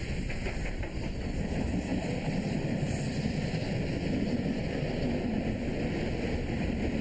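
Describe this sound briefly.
Steam train double-headed by 34067 Tangmere and Black 5 45407 passing at speed.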